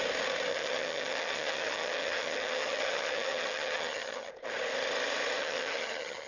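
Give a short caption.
Electric mini food chopper running as its blade chops radishes.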